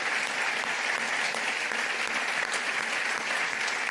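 Church congregation applauding, an even crowd clapping. One man's claps close to the microphone stand out sharply above it, about three a second.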